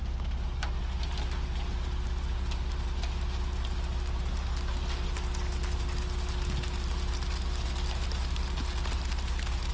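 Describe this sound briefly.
Concrete mixer truck's diesel engine running steadily under load while its drum turns to discharge concrete down the chute.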